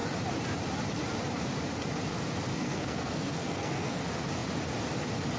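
Fast, turbulent mountain river rushing over rocks in whitewater, a loud, steady rush of water with no break.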